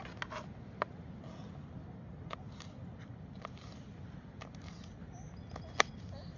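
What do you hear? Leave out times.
Kitchen knife chopping green bell pepper on a plastic cutting board: about eight sharp, irregularly spaced knocks of the blade on the board.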